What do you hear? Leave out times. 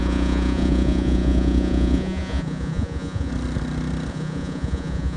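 Briggs & Stratton G1000M portable generator's Vanguard engine running steadily under a 700-watt load.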